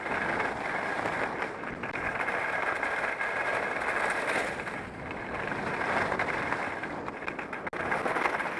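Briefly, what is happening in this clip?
Edges scraping and sliding over firm groomed snow through a run of turns.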